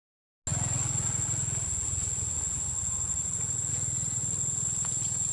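Steady outdoor background: an even, high-pitched whine over a low hum, with the sound cutting out completely for about half a second near the start.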